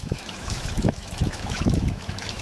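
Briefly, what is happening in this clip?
Water trickling steadily out of a boat's scupper onto a manatee's mouth as it drinks.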